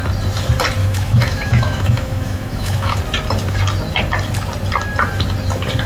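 Ironing: a steam iron sliding and being set down on fabric over an ironing board, giving soft irregular clicks and knocks over a low steady hum.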